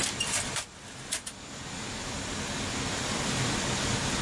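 Steady flight-deck noise of an Airbus A319-112 in flight, a broad hiss and hum. A cluster of sharp clicks comes in the first second and a half, after which the noise drops suddenly and builds back up over the next two seconds.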